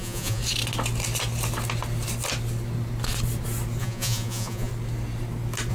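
Trading cards and their packaging being handled: a string of light clicks and rustles, the sharpest about two and a half seconds in, over a steady low hum.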